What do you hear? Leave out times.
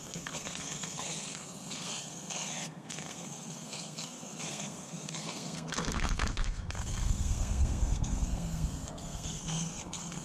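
Aerosol can of Duplicolor vinyl and fabric spray paint hissing as it sprays a carpet piece in passes, the hiss stopping briefly again and again between strokes.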